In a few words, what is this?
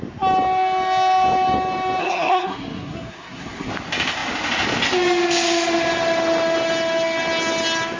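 train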